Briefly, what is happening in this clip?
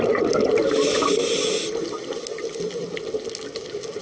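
Scuba diver breathing through a regulator: a short hissing inhale.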